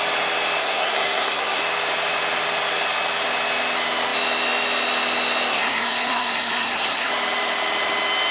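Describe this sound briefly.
Single-engine Cessna's engine and propeller heard inside the cabin over the headset intercom.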